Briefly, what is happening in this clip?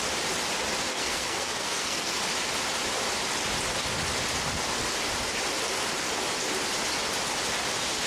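Steady rain falling.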